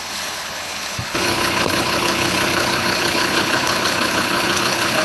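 A parked vehicle's engine idling steadily. It comes in abruptly about a second in and cuts off just before the end, with a single sharp click shortly after it begins.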